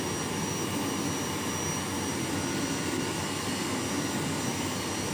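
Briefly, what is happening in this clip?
Steady rushing machine noise with a faint high whine over it, setting in suddenly.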